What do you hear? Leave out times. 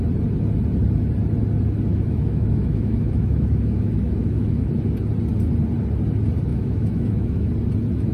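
Steady low rumble of cabin noise inside a Bombardier CRJ900 climbing out after takeoff: its two rear-mounted GE CF34 turbofans and airflow over the fuselage, with a steady low hum underneath.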